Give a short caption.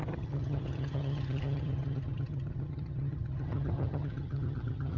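2005 Harley-Davidson Heritage Softail Classic's Twin Cam 88B V-twin with Vance & Hines exhaust, heard from the rider's seat while riding.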